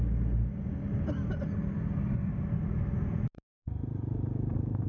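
Road and engine noise inside a moving car, with low wind buffeting at the start. After a sudden cut about three and a half seconds in, a motorcycle engine runs steadily at cruising speed, with wind rushing past, heard from the pillion seat.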